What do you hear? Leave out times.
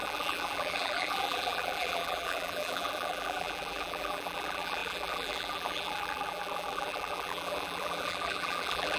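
Racing go-kart heard from onboard at race pace: a steady motor drone whose pitch rises and falls gently as the kart slows for corners and speeds up out of them.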